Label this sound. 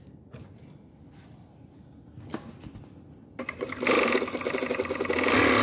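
sewing machine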